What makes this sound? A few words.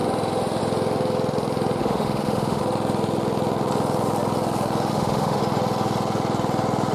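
tractor engine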